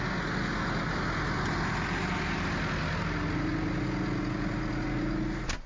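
Valtra tractor's diesel engine running steadily at idle, heard loud from beside the open cab. Near the end a single sharp bang, the cab door shutting, cuts the engine down to a muffled hum.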